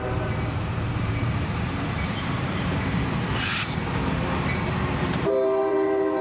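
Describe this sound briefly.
CSX diesel freight locomotive approaching and passing.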